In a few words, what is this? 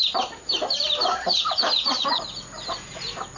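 chicken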